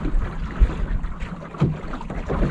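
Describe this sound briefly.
Wind buffeting the microphone with a steady low rumble, and water slapping and splashing irregularly against the hull of a small wooden sailing canoe beating into gusty wind.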